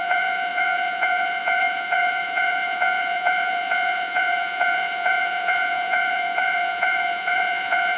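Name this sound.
crossing bell and train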